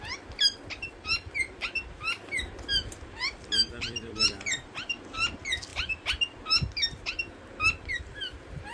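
Pet parrot chattering: a fast string of short, high chirps and whistles, several a second, each sliding up or down in pitch.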